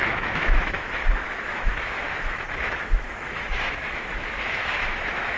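Wind blowing across the camera microphone: a steady rushing hiss with irregular low buffeting thumps, strongest in the first two seconds.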